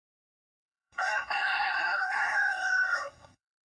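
Rooster crowing once, a full cock-a-doodle-doo starting about a second in, its long last note held and dropping at the end. It marks daybreak.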